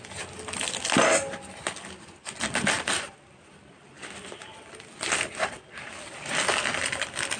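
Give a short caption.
A black wrapping sheet rustling and crinkling in several bursts as it is pulled off a clay pot.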